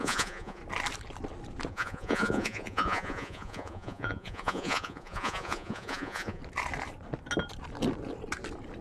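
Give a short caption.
Crisp fried puri shells being cracked open and crunched during pani puri eating, a rapid, irregular run of sharp cracks and chewing crunches.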